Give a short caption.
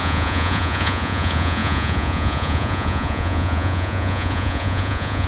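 Tractor-driven forestry mulcher at work clearing young trees and brush: a steady low engine drone under a dense noise of the rotor shredding wood.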